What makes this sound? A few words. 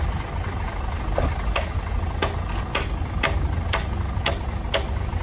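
heavy machinery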